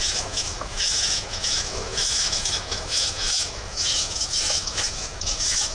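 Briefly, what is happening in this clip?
Marker pen writing words by hand on a white surface: a quick run of short scratching strokes with brief pauses between them.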